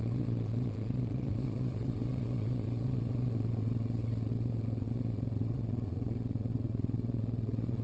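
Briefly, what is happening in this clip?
Honda Rancher 420 ATV's single-cylinder engine running under steady, moderate throttle while riding a dirt trail, its pitch rising and falling gently as the throttle changes.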